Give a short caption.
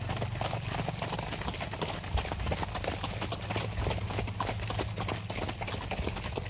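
Hooves of a string of ridden horses clip-clopping on an asphalt path: many overlapping, irregular hoof strikes as the line of horses passes.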